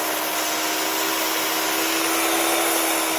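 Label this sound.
electric motor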